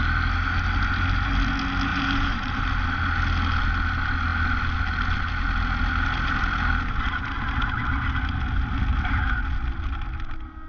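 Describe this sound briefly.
Onboard sound of a radio-controlled car driving on a road: a steady motor and gear whine, with a higher whine that rises and holds with speed, over a low rumble from the tyres and running gear.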